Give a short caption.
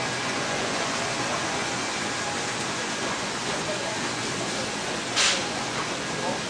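Steady, even background noise of a busy supermarket.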